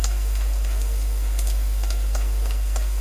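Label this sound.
computer clicks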